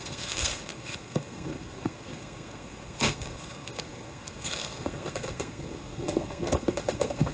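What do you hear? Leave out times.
Hand crafting sounds.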